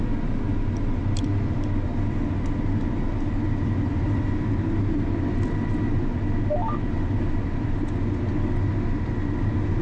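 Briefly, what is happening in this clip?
John Deere combine harvester running under load while cutting soybeans, heard from inside the cab: a steady low rumble with a faint constant whine over it.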